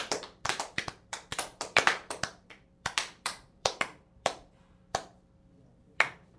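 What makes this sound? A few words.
clapping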